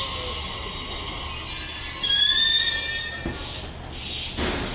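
JR Kyushu 817 series electric train coming to a stop at a platform. A falling motor whine dies away at the start, then high-pitched squeals from the brakes and wheels in the middle, followed by a few short hisses near the end.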